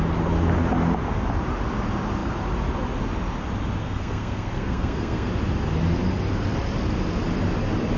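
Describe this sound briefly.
City street traffic: car and bus engines running and passing on the road.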